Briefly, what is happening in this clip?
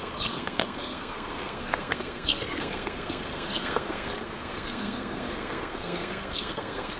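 Small birds chirping repeatedly in short, high notes over a steady outdoor hiss, with a few scattered soft clicks and rustles close to the microphone.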